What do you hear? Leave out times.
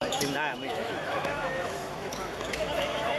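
Players and spectators calling out on an outdoor football court, with a few thuds of the ball being kicked and bouncing on the hard surface.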